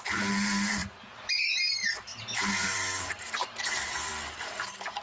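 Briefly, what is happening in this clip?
Industrial sewing machine stitching chiffon in two runs with a steady motor hum.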